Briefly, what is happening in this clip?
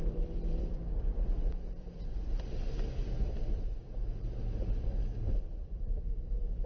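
Mercedes SLK 55 AMG's V8 engine driving along a wet road, heard from inside the car over a steady low rumble of road and tyre noise.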